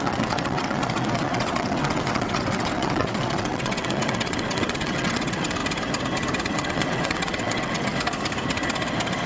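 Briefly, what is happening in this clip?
Engine of an antique Minneapolis Threshing Machine Co. tractor running under way, a fast, even beat of firing strokes.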